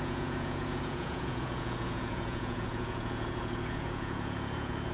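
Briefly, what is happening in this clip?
Semi truck's diesel engine running steadily.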